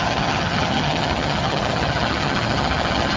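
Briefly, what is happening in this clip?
Engine-driven soil screening machinery running steadily: a low engine drone under a constant broad noise.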